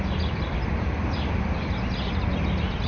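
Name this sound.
songbird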